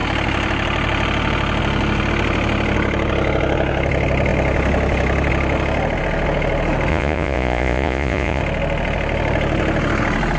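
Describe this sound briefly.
John Deere mini tractor's diesel engine running steadily under load while it pulls a cultivator through a banana field.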